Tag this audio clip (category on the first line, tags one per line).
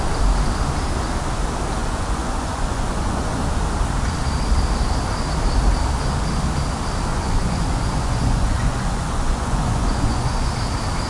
Soundscapes > Nature
sound-installation
nature
artistic-intervention
alice-holt-forest
soundscape
data-to-sound
raspberry-pi
field-recording
phenological-recording
weather-data
Dendrophone
natural-soundscape
modified-soundscape